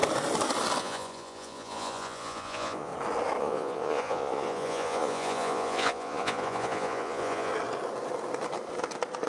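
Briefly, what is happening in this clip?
Skateboard wheels rolling over concrete with a steady rumble, broken by sharp clacks of the board popping and landing and by the board scraping along a concrete ledge.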